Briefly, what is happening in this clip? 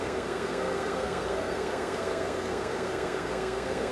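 Fiat tractor's diesel engine running steadily under load, driving a wheat thresher as wheat is fed into its drum.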